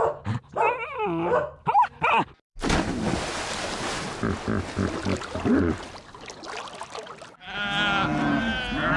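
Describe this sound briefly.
A run of short animal clips.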